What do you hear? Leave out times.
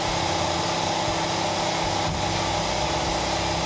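A machine running steadily.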